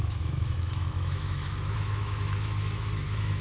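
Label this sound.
dirt bike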